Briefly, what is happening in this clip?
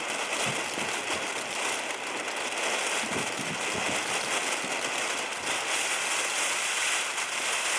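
TNT Giant Mystery Geyser ground fountain firework.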